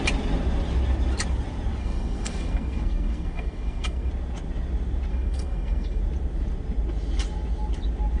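Steady low rumble of a truck's engine idling, heard from inside the cab, with a few light clicks scattered through it.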